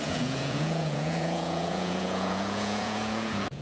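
Off-road competition 4x4's engine pulling under load. Its pitch dips briefly, then climbs steadily as it accelerates, and the sound cuts off abruptly near the end.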